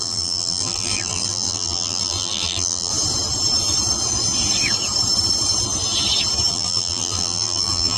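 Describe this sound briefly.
Dense chorus of crickets or katydids: several steady high-pitched trills held without a break.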